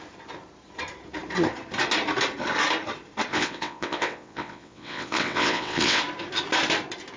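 Thin titanium plates and a wire rod of a Belmont TABI fire pit clinking, rattling and scraping against each other as they are handled and slotted together: an uneven run of light metallic clicks.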